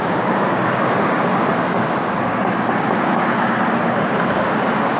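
Knuckles rapping on a wooden door: one knock about two seconds in, then a quick run of four knocks, over steady background noise.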